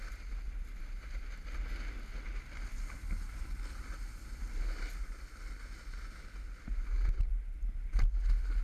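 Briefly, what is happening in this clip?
Wind rushing over an action camera's microphone while riding fast down a groomed ski run, with the rider's edges scraping over packed snow. A few sharp knocks from bumps.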